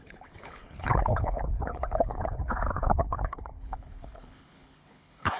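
Water sloshing and gurgling close to the microphone for about three seconds, then fading. About five and a half seconds in comes a single sharp knock.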